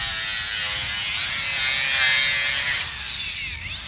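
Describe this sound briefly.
DeWALT cordless angle grinder cutting through a Chevy Equinox's sheet-metal roof: a steady, high-pitched whine with grinding.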